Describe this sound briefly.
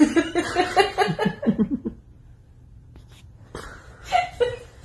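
A person laughing.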